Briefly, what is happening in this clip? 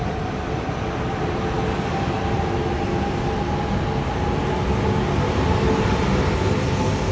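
E4 series Max double-deck Shinkansen pulling away from a platform: the traction motors' whine rises in pitch in several overlapping steps as it accelerates, over a growing rumble and hiss of wheels and passing cars.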